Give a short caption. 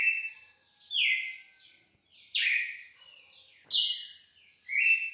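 Red-cowled cardinal (galo-de-campina) singing.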